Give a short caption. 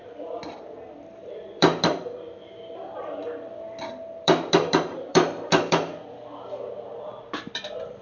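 A spoon stirring rice in a metal pressure cooker pot, knocking and scraping against the sides in irregular clinks.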